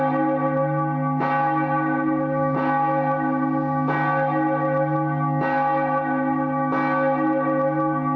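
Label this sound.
church bell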